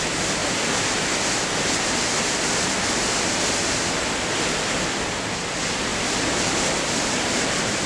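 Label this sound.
wind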